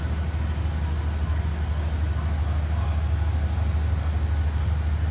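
Steady low rumble that neither rises nor falls, with no distinct events in it.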